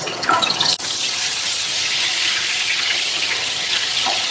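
Butter sizzling and foaming in hot oil in a kadhai while a wooden spatula stirs it. A steady frying sizzle comes in abruptly about a second in, after a few faint scrapes.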